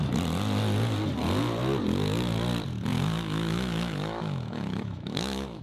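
Hill-climb motorcycle engine revving hard under load on a steep dirt climb, its pitch rising and falling again and again as the throttle is worked. The engine drops off briefly near the end.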